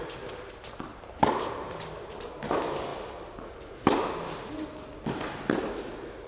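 Tennis rally: rackets striking the ball and the ball bouncing on the court, about five sharp hits roughly a second and a half apart, each ringing out in the reverberant indoor hall. The two loudest are the near player's strokes.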